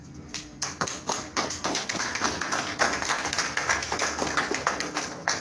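A small group of people clapping by hand, starting about half a second in.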